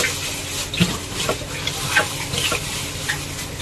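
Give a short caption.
Raw pork pieces being mixed by a plastic-gloved hand in a metal tray: irregular soft wet squelches and small clicks of meat against the tray.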